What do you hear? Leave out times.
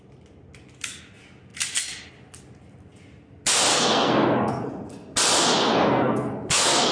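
Pistol shots on an indoor range.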